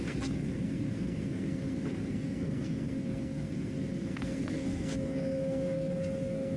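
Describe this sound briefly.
Automatic tunnel car wash machinery running: a steady hum holding two constant tones over a low rumble, as the cloth brushes work over a car. Scattered short clicks and knocks.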